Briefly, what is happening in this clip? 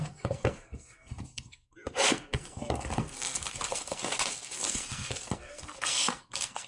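Cellophane and foil wrappers of trading-card packs being crinkled and torn open by hand, in many short crackling bursts.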